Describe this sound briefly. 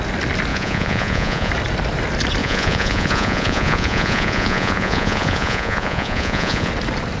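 Strong wind buffeting a GoPro's microphone: a loud, steady rushing rumble with no let-up.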